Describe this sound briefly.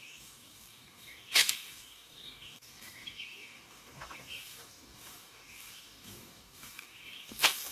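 A hoe chopping and scraping into dry garden soil, with many quick, irregular strikes.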